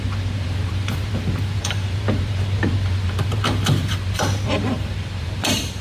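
Scattered light metal clicks and knocks as the rear knuckle is fitted onto the suspension arm and a mounting bolt is pushed through its grease-packed sleeve. The two sharpest knocks come in the second half, over a steady low hum.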